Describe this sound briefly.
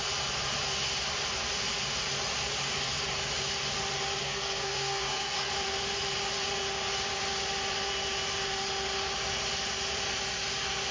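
Airbus A330's twin turbofan jet engines running at idle as the airliner taxis slowly in to the gate: a loud, steady whine and rush with several held tones.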